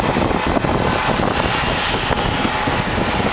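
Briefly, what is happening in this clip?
Steady city traffic and road noise heard from inside a moving car.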